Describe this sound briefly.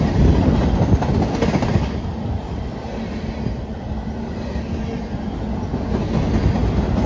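Freight train of covered hopper cars rolling past close by.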